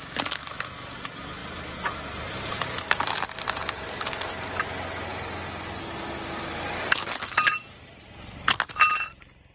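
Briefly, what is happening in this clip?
Sunflower seeds in their shells cracking and crunching under a slowly rolling car tyre, as irregular clusters of sharp crackles. The car's engine runs steadily underneath.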